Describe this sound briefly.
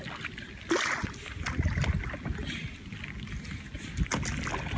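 Water splashing and dripping around a kayak as it moves through shallow floodwater, with a few sharp knocks.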